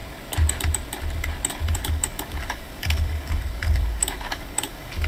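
Computer keyboard keys clicking in quick, irregular taps, a key combination (Ctrl+Z, undo) pressed over and over, with dull low thumps under the clicks.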